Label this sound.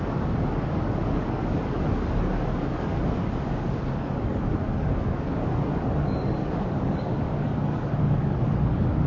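police siren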